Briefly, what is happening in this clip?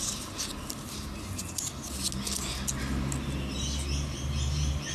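Close handling of a Kinder Joy egg's plastic parts and wrapping.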